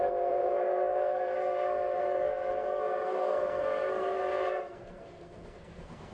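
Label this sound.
steam train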